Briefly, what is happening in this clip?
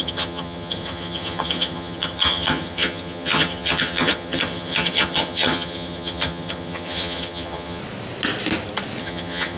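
Scattered light metallic clicks and clinks at irregular intervals from small engine parts being handled: the cam, its shaft and the timing chain being worked loose in a Subaru EX30 overhead-cam head.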